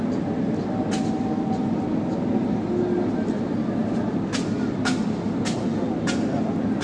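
Steady low mechanical rumble of a large passenger ship running at its berth. A sharp knock comes about a second in, then five more knocks roughly every half second near the end.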